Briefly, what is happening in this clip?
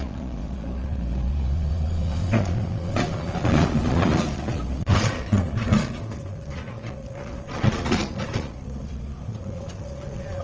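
Case excavator's diesel engine running steadily while its steel bucket scrapes and crunches through burnt debris and broken concrete.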